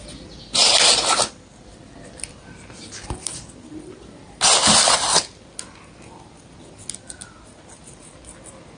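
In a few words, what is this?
seeds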